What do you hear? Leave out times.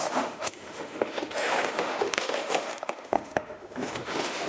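Old aircraft covering fabric being peeled and torn off a wooden biplane wing, where it was glued on with Poly-Fiber adhesive, in repeated irregular rips and crackles.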